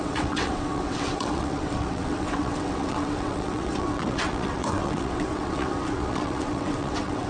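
Tennis balls being struck by rackets and bouncing on a clay court during a rally: a handful of sharp pops a second or more apart. A steady hum runs underneath.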